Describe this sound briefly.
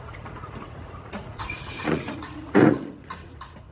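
Steady low hum of site machinery.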